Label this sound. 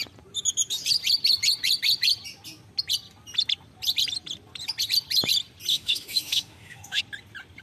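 lovebird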